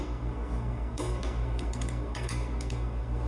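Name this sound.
socket wrench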